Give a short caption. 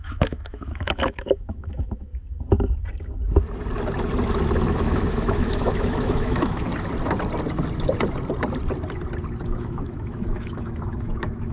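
Knocks and clicks of fishing gear being handled in a small aluminum jon boat, over a constant low rumble.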